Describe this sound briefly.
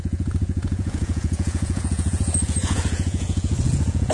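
Small dirt bike engine running at low speed close by, a steady fast putter.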